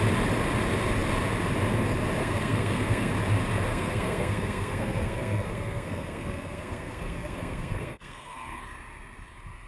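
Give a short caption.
Wind rushing over the microphone of a Honda CBR125R motorcycle riding at speed, with its single-cylinder four-stroke engine running underneath.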